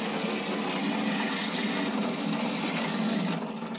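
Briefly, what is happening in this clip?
Tap water gushing steadily into a large jar.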